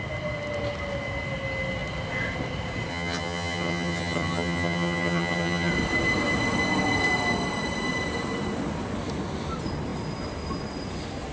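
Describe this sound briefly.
Class 387 Electrostar electric multiple unit running into the platform.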